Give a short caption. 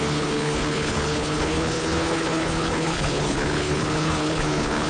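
Speedway motorcycle engine running hard, heard close up from a camera on the bike.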